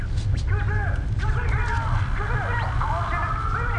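A radio receiver being tuned: short warbling whistles and scraps of garbled sound over a steady low hum. About three seconds in, a long held tone slowly rises in, sounding like an air-raid siren heard over the radio.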